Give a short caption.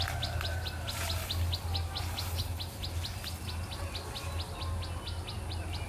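Birds singing.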